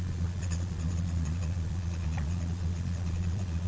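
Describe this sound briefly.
Coloured pencil scratching on paper as a shape is coloured in with firm pressure.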